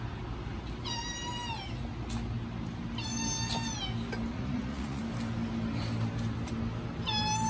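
Kitten meowing three times: high-pitched calls of about a second each that drop in pitch at the end, the third starting near the end.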